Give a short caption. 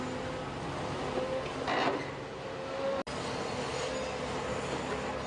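Large tracked excavator running, its engine and hydraulics giving a steady hum that swells and eases.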